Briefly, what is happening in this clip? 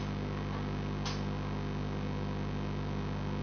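Steady low electrical hum.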